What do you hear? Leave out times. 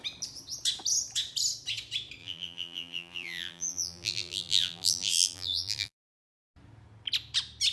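Long-tailed shrike (cendet) singing continuously, a fast, varied run of sharp chirps, trills and short whistles.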